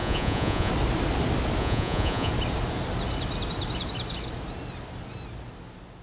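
Outdoor nature ambience: a steady rushing noise with a few short bird chirps and a quick warbling bird trill about two and a half seconds in, fading out near the end.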